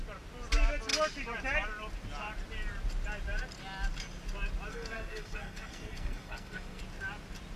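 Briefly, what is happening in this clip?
An engine running steadily with a low hum, under muffled voices.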